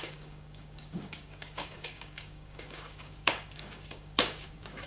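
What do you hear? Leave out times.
Irregular light clicks and taps from a scalpel and fingers working the rubber edge trim off a crash helmet's shell, a few of them sharper, over a faint steady low hum.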